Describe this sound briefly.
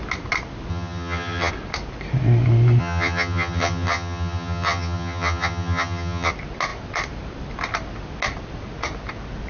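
Custom magnetic Rubik's Clock being worked by hand during a solve.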